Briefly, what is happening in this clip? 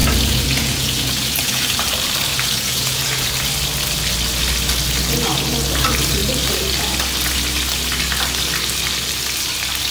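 Pieces of pork rib frying in a pan, a steady sizzle throughout.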